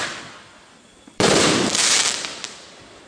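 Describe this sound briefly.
A 1-inch, 16-shot consumer fireworks cake firing.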